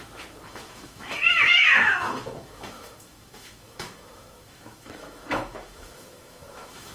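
A cat meows once, about one and a half seconds in: a single loud meow lasting under a second. A couple of faint soft taps follow later.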